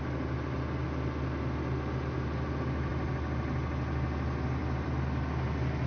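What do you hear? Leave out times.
Denyo diesel generator being started with its key switch: a click.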